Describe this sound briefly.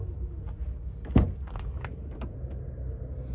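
Subaru Forester front door being opened.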